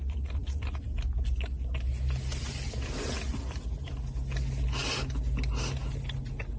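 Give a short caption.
A puppy licking and nosing inside a paper cup: many small wet clicks, with the cup scraping and rustling in a few short rushes. Under it runs the low, steady hum of a car idling.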